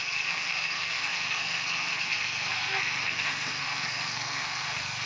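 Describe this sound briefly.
Chicken and bamboo shoots sizzling in an aluminium wok on a portable gas stove, a steady hiss.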